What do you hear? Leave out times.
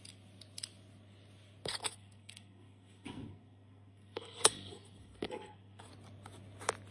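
Lego bricks being handled and pressed together.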